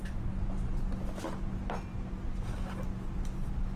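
Handling clicks and light knocks from a KME knife sharpener as the diamond-stone holder on its guide rod is swung over the clamped knife, a handful of them, the sharpest about a second and a half and two seconds in. A steady low hum runs underneath.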